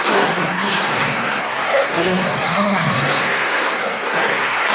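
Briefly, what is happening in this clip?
Electric 1/10-scale touring cars with 17.5-turn brushless motors lapping a track. Their high motor whines rise and fall again and again as they accelerate and brake through the corners.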